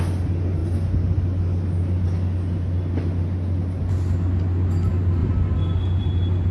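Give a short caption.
A steady low hum over a constant rumble of background noise, with a couple of faint ticks.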